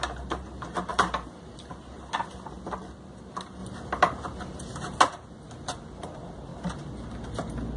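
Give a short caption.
Irregular clicks and knocks of an electric shower's plastic housing and parts being handled and fitted together as the heating element is put back in place.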